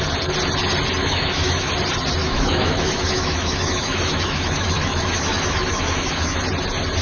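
Steady rush of running water, an even hiss without breaks.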